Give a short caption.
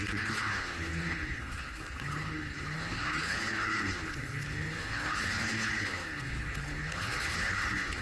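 Snowmobile engine running under the rider, its pitch climbing and falling again and again as the throttle is opened and eased off.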